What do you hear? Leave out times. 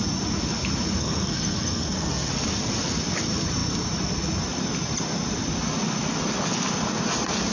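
A steady, high-pitched insect drone.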